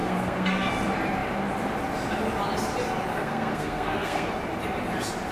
Frederiksberg, Denmark - Copenhagen metro
The Copenhagen metro, into the Fasanvej station. It's very quiet because Danish people use bikes to commute.
16 April 2019, 10:30